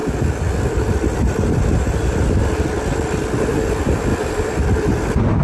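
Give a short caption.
Wind buffeting the microphone while cycling down a street.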